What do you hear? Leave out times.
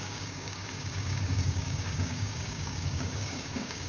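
Chopped okra and onions sizzling in hot oil in a kadhai while a metal spatula stirs them, with a few sharp scrapes of the spatula against the pan.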